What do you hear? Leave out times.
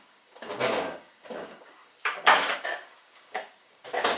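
Small hard household objects clinking and knocking as scissors are searched for and fetched: a series of separate clatters.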